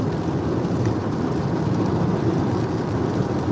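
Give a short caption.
Steady road and engine noise inside the cabin of a moving car, an even rumble that holds level throughout.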